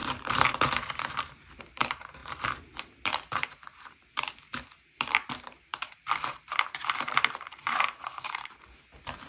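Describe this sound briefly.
Candy-shelled M&M's clicking and rattling against each other and a paper plate as fingertips push and sort them.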